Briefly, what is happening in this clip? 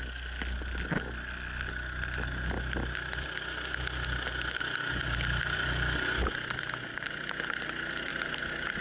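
Outboard motor running steadily, with a constant high whine, under a wash of rain and wind noise.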